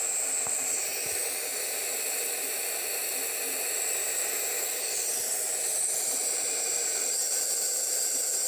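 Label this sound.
nebulizer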